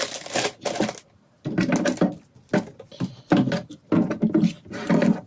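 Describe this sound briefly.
Plastic organizer bins and toiletry bottles being lifted out of a bathroom cabinet and set down, with irregular knocks and clatters.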